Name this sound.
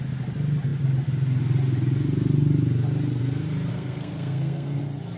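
rumble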